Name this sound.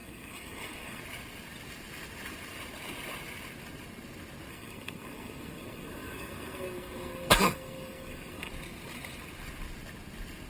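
waves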